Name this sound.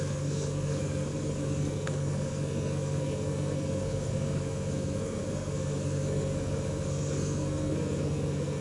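diesel train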